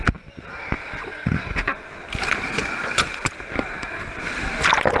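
Pool water splashing and sloshing against a waterproof camera held at the surface, with a series of sharp splashes and slaps. The loudest splash comes near the end.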